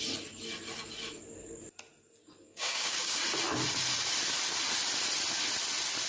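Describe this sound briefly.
Oil crackling faintly on a hot dosa pan; after a brief gap, a much louder steady sizzle as chickpea-and-rice adai batter is spread over the hot pan with a steel spoon, with one light knock soon after it starts.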